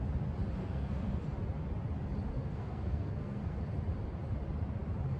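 Steady low rumble of city background noise with no distinct events.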